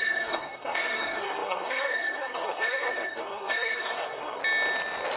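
KLD-4103 level-crossing warning bells of an SPA-1 ZWUS automatic crossing ringing, a bright multi-pitched ding repeated about once a second, the warning that a train is approaching. A steady rushing noise runs underneath.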